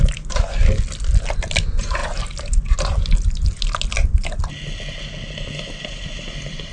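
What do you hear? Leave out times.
Water splashing and pouring among knocks and handling noise.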